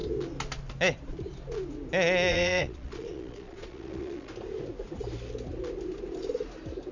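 Domestic pigeons cooing continuously in a low, wavering chorus, typical of a cock pigeon driving a hen. There is a sharp knock about half a second in. The loudest sound is a brief, strongly pitched wavering call lasting about half a second, around two seconds in.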